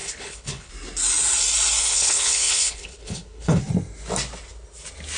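A steady spray hiss starts about a second in and lasts under two seconds while the lock faceplate is cleaned. A sharp knock follows, then a paper cloth rubs over the steel faceplate near the end.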